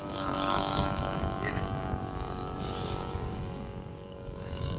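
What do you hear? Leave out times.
A radio-controlled model propeller airplane flying overhead, its motor and propeller droning steadily.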